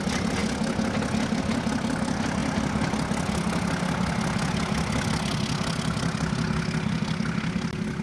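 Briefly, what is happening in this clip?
Freight train of bogie oil tank wagons rolling past.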